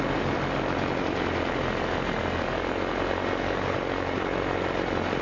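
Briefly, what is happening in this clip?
Light propeller aircraft engine droning steadily in cruise, heard from on board over a constant rush of wind.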